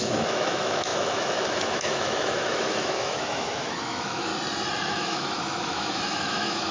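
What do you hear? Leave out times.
Hand-held propane torch: a few clicks.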